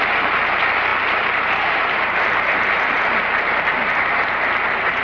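Television studio audience applauding steadily in welcome of a newly introduced panelist.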